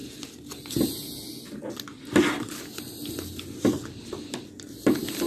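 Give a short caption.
Plastic gift ribbon crinkling and rustling in the hands as it is folded and pinched into rosette loops, faint, with a few sharper crinkles scattered through.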